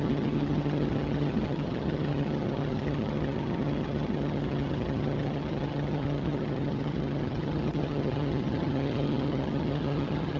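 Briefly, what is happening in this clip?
A car driving through city streets: steady engine and road noise.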